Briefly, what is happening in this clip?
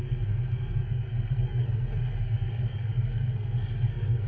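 Steady car cabin noise at freeway speed: a low rumble of engine and road with tyre noise on wet pavement.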